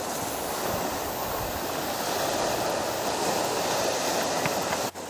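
Steady outdoor rushing noise, like wind and distant sea, with no distinct events; it breaks off for an instant near the end.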